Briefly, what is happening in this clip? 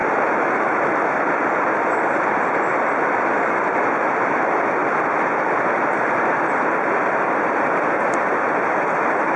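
Steady rush of the Ginga and Ryusei twin waterfalls heard from across the gorge: an even, unbroken hiss of falling water that neither swells nor fades.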